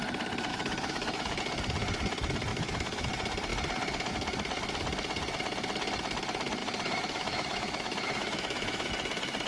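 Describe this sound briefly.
A small single-cylinder steam engine, 38 mm bore and stroke, fed by a coal-fired copper boiler, running steadily as it drives a steam canoe's propeller at cruising speed. The mechanical running sound stays even throughout.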